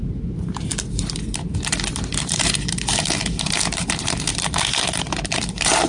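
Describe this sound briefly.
Foil trading-card pack wrapper being torn open by hand.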